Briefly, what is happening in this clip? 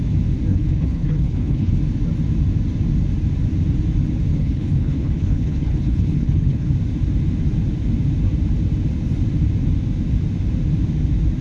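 Steady low rumble inside a Boeing 747-8's cabin on final approach: the GEnx engines and the airflow over the fuselage heard from a window seat over the wing. The sound is even throughout, with no change in pitch or level.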